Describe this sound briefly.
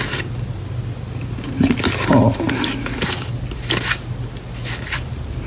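Trading cards sliding against one another as they are shuffled through by hand.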